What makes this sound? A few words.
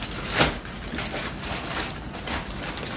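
plastic bag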